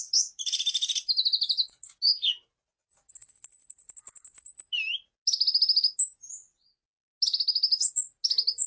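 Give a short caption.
Van Hasselt's sunbird (kolibri ninja) singing.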